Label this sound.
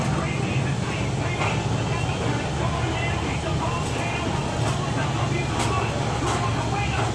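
school bus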